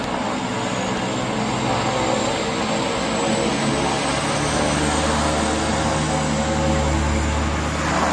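Airplane engines droning steadily, with a faint high whine above and a deeper hum that grows stronger in the second half.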